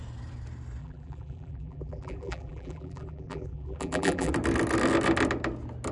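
A plastic zip tie being pulled tight around a headlight bracket. Its teeth ratchet through the lock in fast runs of clicks, in two pulls from about halfway through. Before that there are only a few scattered clicks as the tie is threaded through.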